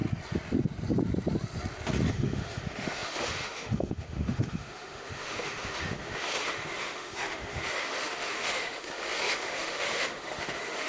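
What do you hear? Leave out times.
Radio-controlled scale rock crawlers' electric motors and geartrains whining as the trucks creep over rough rocks.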